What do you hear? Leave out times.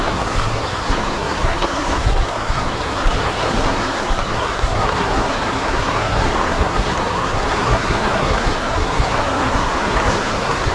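Heavy rain falling steadily, a dense even hiss with many small irregular spatters.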